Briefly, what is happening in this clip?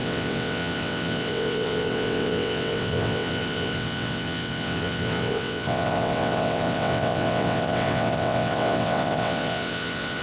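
CNC gantry plate-drilling machine running, its spindle drilling steel plate with a steady loud machine whine and hiss.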